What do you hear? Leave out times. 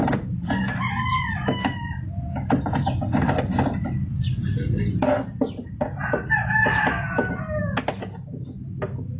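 A rooster crowing several times, with a few separate clucks between the crows, over a steady low background hum. Short clicks and knocks of a screwdriver working the screws of a CRT television's plastic back cover run between the crows.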